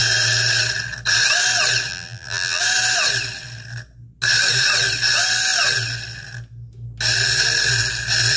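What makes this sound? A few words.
brushless motor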